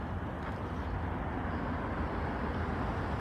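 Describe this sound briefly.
Road traffic rumbling steadily.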